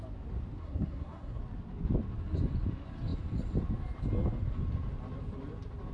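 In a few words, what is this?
wind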